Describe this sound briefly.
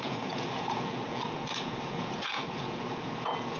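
Plastic deli container of milk being opened: a series of short sharp plastic clicks and snaps as the lid is worked off, over a steady fan-like background hum.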